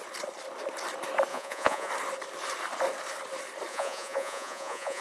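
Ice skate blades scraping and knocking on clear lake ice: a series of short sharp strokes roughly once a second, with one heavier knock about two seconds in.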